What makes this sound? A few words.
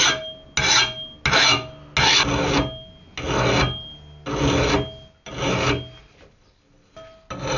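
metal file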